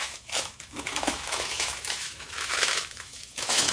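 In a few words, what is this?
plastic bags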